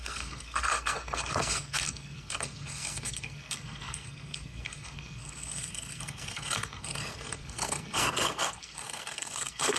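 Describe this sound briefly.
Scissors cutting through printed paper, with sharp snips scattered throughout and rustling, scraping paper sounds between them.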